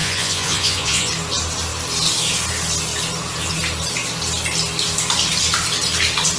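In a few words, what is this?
shower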